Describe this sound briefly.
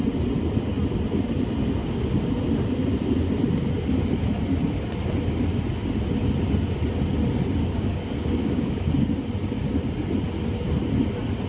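Steady cabin noise of an Airbus A320 in flight, heard from a window seat over the wing: a constant low rumble of engines and airflow with a faint steady hum.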